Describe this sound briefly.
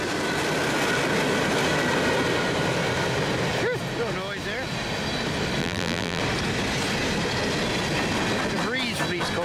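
Empty CSX coal hopper cars rolling past at speed: steel wheels clattering over the rail joints and the empty cars rattling, as one steady, loud din.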